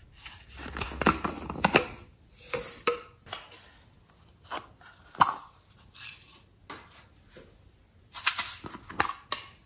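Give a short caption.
Small plastic toy containers being handled, opened and tipped out, with sequins and glitter spilling into a glass dish: a run of short, irregular rustles, clicks and clatters.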